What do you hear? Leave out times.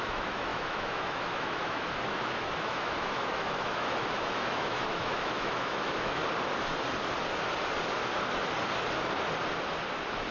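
A high-running rocky brook rushing over rapids and small cascades: a loud, steady wash of white water.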